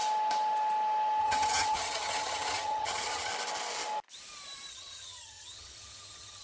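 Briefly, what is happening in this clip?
Welding on steel square tube.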